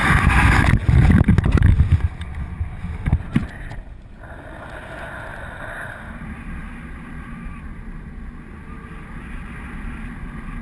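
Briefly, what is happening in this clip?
Loud, steady rush of wind over a helmet-mounted camera during wingsuit flight.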